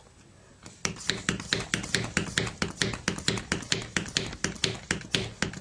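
VacuumSaver hand vacuum pump being worked quickly on a vacuum canister, a rapid, even run of sharp clicks at about four to five strokes a second starting about a second in, drawing the air out of the canister.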